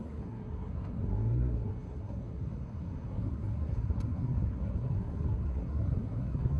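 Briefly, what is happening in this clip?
Steady low engine and road rumble heard from inside a car moving slowly in city traffic.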